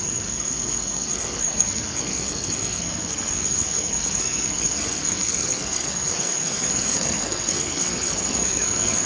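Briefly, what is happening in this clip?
A high, thin insect drone holding one pitch, creeping slightly higher, over a steady hiss that slowly grows louder.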